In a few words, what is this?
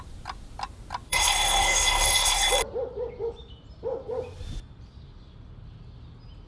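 alarm clock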